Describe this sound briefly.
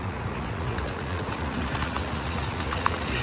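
A steady low rumble, as of an engine or wind, with faint calls of birds that are begging for food.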